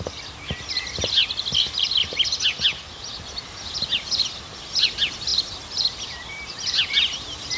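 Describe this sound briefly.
Small birds chirping and twittering.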